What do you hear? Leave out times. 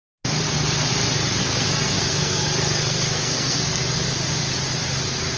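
Steady low hum of a motor vehicle engine running, over an even hiss of background noise.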